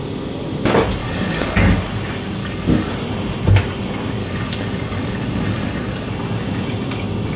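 A few short knocks and thumps in a small room, the loudest about one and a half seconds in, with smaller ones about a second before and after it, over a faint steady background hum.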